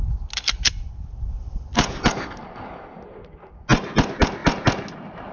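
Glock 17 9mm pistol fired seven times: two shots, a pause of under two seconds, then five rapid shots, as a water-soaked magazine feeds every round. Two light metallic clicks come about half a second in, before the first shot.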